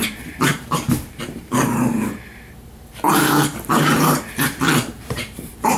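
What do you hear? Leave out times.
Yorkshire terrier puppy growling and barking in a string of short bursts, upset at trash bags it is scared of.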